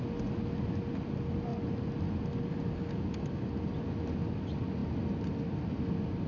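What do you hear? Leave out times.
Airbus A320-200 cabin noise on approach, heard from inside the cabin: the steady rumble of the engines and airflow, with a steady humming tone running through it.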